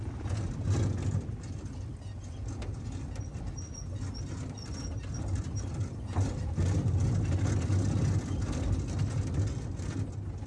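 Wheeled dog-sled cart rolling over a dirt and gravel trail behind a running dog team: a steady low rumble with scattered knocks and rattles.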